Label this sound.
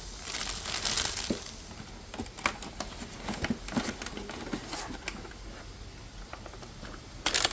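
plastic packaging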